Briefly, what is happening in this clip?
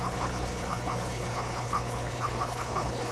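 Maltipoo puppy giving small high squeaks in quick clusters of two or three as it noses into a blanket, over a steady electrical hum.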